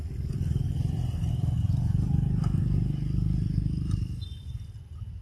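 A low rumble that swells over the first couple of seconds, holds, then fades away about five seconds in.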